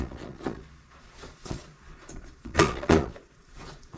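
Plastic front bumper cover of a second-generation Ford Fusion being pulled loose from the car by hand: a string of plastic knocks and clunks, the loudest two close together about three seconds in.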